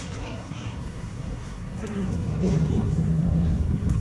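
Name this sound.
voices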